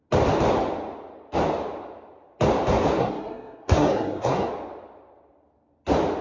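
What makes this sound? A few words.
rifle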